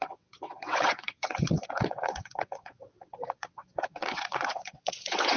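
Cardboard box of trading-card packs being handled and opened: scattered scrapes, taps and rustles of paperboard, with a longer tearing sound near the end.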